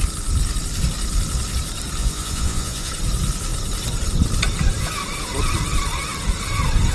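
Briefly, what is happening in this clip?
Spinning fishing reel being cranked to bring in a hooked fish, a steady mechanical whirr of the reel.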